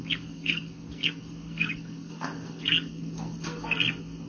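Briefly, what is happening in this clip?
Pet budgerigars chirping softly.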